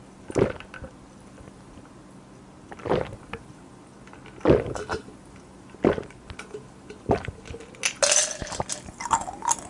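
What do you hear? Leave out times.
A person gulping carbonated cherry-blossom Pepsi from an iced glass mug in one long draught.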